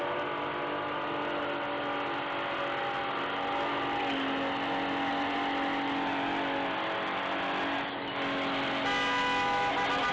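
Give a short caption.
A car doing a burnout.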